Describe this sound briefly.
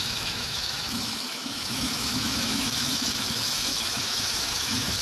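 Food frying with a steady sizzle.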